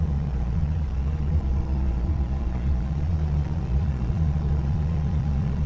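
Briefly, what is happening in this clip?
Steady low rumble of a passenger van's engine and its tyres on a wet road, heard from inside the cabin in slow stop-and-go traffic.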